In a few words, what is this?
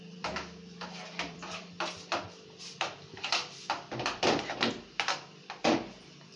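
spoon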